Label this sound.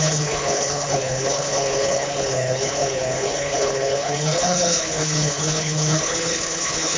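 chainsaw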